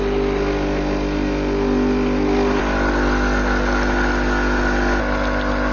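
Sage Bambino Plus espresso machine's vibratory pump running steady and loud while pulling a shot of espresso. Its hum changes tone about three seconds in.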